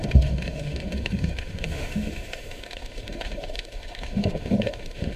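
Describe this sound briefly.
Underwater sound from a diver's camera.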